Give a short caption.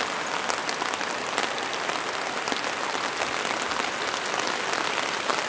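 Heavy downpour: a steady, dense hiss of torrential rain.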